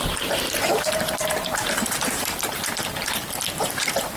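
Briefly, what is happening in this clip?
A litter of giant schnauzer puppies lapping and slurping milky food from a shared metal pan: a dense, irregular stream of wet licks and clicks, with a few brief squeaks scattered through it.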